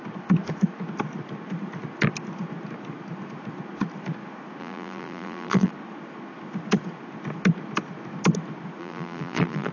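Typing on a computer keyboard: irregular keystroke clicks, with a handful of louder strokes standing out among fainter ones.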